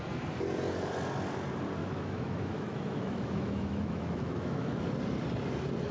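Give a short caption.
Street traffic: cars and motorbikes running and passing over a steady road noise.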